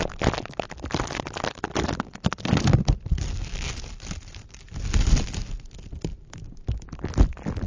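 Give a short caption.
Plastic cling wrap crinkling and rustling right against a microphone grille, a dense, loud stream of close crackles.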